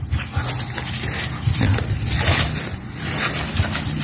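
A Thai Ridgeback sniffing and rustling through weeds and plant stems. The sounds are short and irregular, scattered throughout.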